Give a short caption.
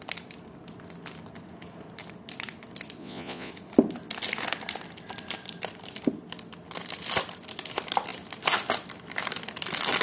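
Plastic candy-bar wrapper crinkling and tearing as it is handled and opened by hand, with the foil inner wrap crackling.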